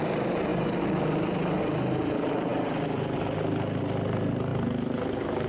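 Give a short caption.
Airbus H145 helicopter lifting off and climbing overhead: the main rotor, twin turboshaft engines and shrouded fenestron tail rotor make a loud, steady helicopter noise.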